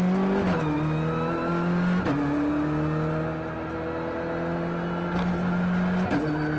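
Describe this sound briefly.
Rally car engine heard from inside the cockpit, launching off the stage start and accelerating hard up through the gears, the revs climbing and falling back at each gear change.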